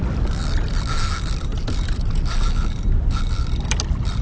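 Fishing reel being worked while a hooked fish is brought in: a run of irregular mechanical clicks from the reel's gears and ratchet.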